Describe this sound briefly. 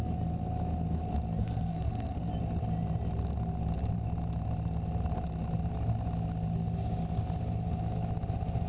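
ATV engine running steadily, its pitch holding constant, with a few short knocks and rattles along the way.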